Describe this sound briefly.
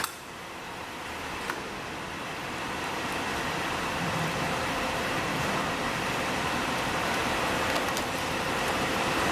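High-frequency blister-packaging sealing machine and the factory machinery around it running with a steady mechanical hum.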